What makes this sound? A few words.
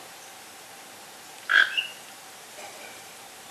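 animal call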